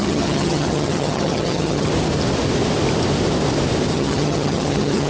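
Steady rushing of the Tat Kai waterfall.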